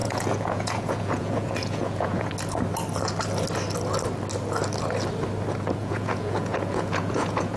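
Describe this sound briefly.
Close-miked biting and chewing of chicken curry eaten by hand: meat torn from a chicken leg, with scattered sharp clicks and crunches of varying loudness over a steady low hum.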